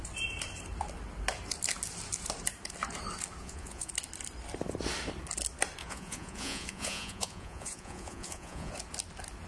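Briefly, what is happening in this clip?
Pleated lampshade rustling and crinkling as it is worked onto a thin wire lampshade frame by hand, with many small scattered clicks and taps.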